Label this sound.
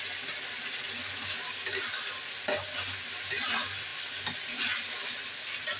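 frying food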